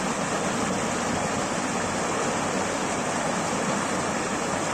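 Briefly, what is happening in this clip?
Shallow rocky stream running over stones and small cascades, a steady, unbroken sound of flowing water.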